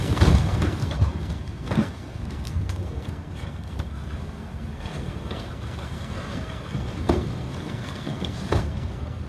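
Excavator bucket crushing and cracking a fiberglass underground fuel tank: a long loud crunch near the start, then several sharp cracks spread through the rest, over the excavator's diesel engine running steadily.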